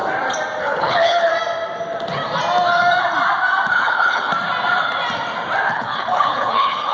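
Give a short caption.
A basketball bouncing on a hardwood gym floor during play, among players' and spectators' shouts, all echoing in a large gymnasium.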